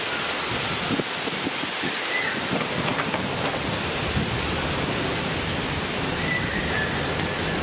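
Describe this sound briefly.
Heavy rain and gusting storm wind of a thunderstorm, a steady rushing noise.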